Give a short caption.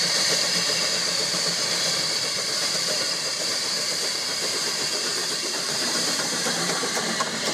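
Peckett saddle tank steam locomotive running with a steady hiss of steam escaping from its cylinder drain cocks.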